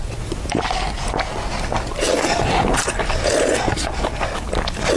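A person drinking soup straight from a paper instant-noodle cup: wet slurps and a few gulps, with small clicks, then noodles pushed into the mouth with chopsticks from the cup's rim.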